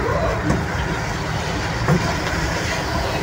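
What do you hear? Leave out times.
A plastic spatula stirring chopped green capsicum and chicken in a non-stick wok over high heat: a few soft scrapes and knocks against the pan over a steady frying hiss.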